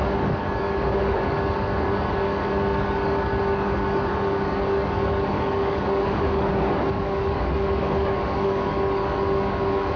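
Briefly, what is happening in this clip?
Running sound inside a 415 series 1500-subseries electric train's motor car (MoHa 415-1501): its MT54 traction motors hum at a steady pitch over the noise of wheels on rail as the train runs at an even speed.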